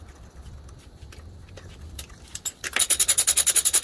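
Ratchet wrench clicking rapidly, about a dozen clicks a second for just over a second near the end, while a new spark plug is run into the engine's cylinder head. Before that come faint small ticks.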